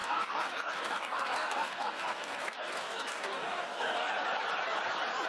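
Studio audience laughing, a dense crowd laugh that holds steady throughout.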